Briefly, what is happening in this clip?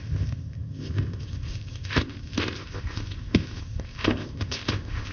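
Blocks of cornstarch gym chalk crumbling and breaking in bare hands, a dense crackly crunching of soft chalk and powder.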